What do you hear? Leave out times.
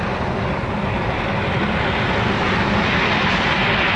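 Class NGG16 Garratt No. 153, a narrow-gauge articulated steam locomotive, working hard with a freight train.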